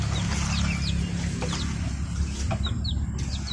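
Young chicks peeping: many short, high chirps, scattered and overlapping, over a steady low rumble.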